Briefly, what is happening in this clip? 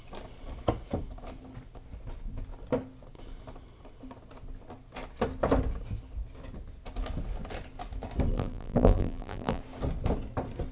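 Cardboard box and clear plastic packaging handled by hand: irregular knocks, clicks and thunks.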